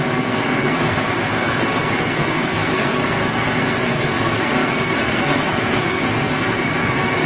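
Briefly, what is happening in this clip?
Steady, even hiss with a faint hum as pork adobo simmers in soy-vinegar sauce in a wok on the stove.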